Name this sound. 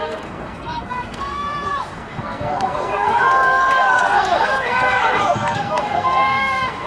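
crowd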